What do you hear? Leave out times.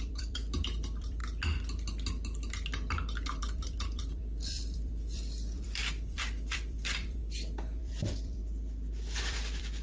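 Wire whisk beating eggs and cream in a ceramic bowl: rapid small clicks and scrapes of the wires against the bowl, with a few louder clinks.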